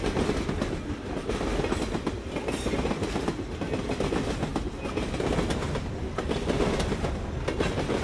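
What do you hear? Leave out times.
Train rolling past, its wheels clacking over the rail joints: a steady rumble with frequent, uneven clicks that keeps on without a break.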